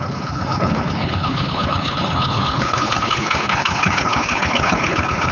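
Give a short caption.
Engine of a small farm truck running steadily, heard from on board, with a rapid low pulsing.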